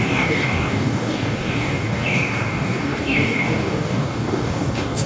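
Infant macaque giving a string of short, high squeaks that fall in pitch, about one a second, then a loud, shrill scream near the end as its mother turns it over and handles it.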